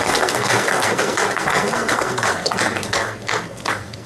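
Audience applauding, thinning out to a few scattered claps near the end.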